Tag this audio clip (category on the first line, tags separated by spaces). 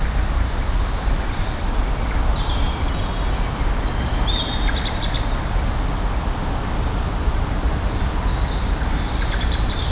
Soundscapes > Nature
field-recording weather-data phenological-recording data-to-sound natural-soundscape raspberry-pi modified-soundscape alice-holt-forest soundscape Dendrophone nature artistic-intervention sound-installation